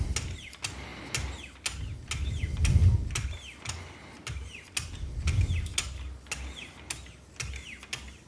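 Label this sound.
knife sharpener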